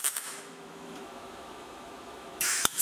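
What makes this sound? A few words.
MIG welder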